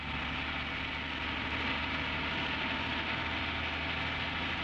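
Heavy truck engine running steadily. It cuts in abruptly just after the start.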